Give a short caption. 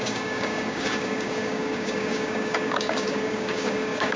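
Steady low electrical hum with a few faint higher whines, broken by a handful of short, light clicks and taps.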